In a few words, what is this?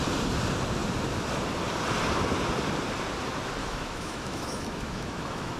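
ocean waves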